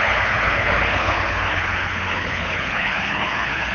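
Black & Decker steam mop in use on floor tiles: a steady hissing noise with a low rumble underneath.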